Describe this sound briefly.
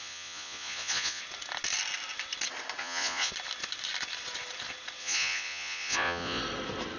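Irregular sharp clicks and taps, a dozen or so, from hands handling a small stripboard circuit, its wires and a metal audio jack on a workbench.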